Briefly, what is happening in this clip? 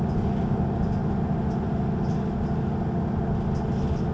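Mercedes-Benz O 530 G Citaro articulated bus under way, its diesel engine and ZF automatic gearbox running with a steady low drone and a whine that rises slowly as the bus picks up speed.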